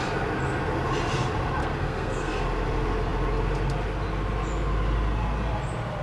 park window - inner window creaks, sand
Maribor, Slovenia, 1 June 2014